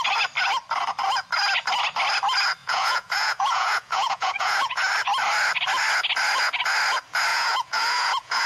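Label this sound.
waterhen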